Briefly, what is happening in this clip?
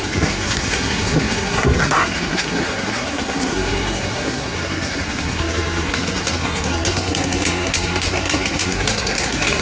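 Kubota SSV65 skid steer's diesel engine running under load while its grapple clamps and lifts a pine log.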